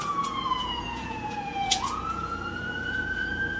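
Emergency vehicle siren wailing: a single tone slides slowly down in pitch, sweeps quickly back up about one and a half seconds in, and holds high.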